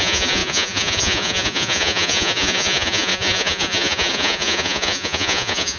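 Fireworks from a starmine crackling: a dense run of rapid, sharp pops from bursting crackle stars, thinning out near the end.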